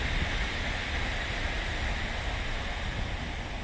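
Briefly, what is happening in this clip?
Wind rumbling on the microphone over a steady hiss that slowly fades, as a Meitetsu electric train at the platform starts to move off.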